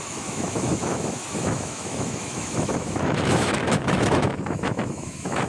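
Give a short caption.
Cyclone storm wind gusting hard against the microphone, rising and falling in surges, with rough sea surf underneath.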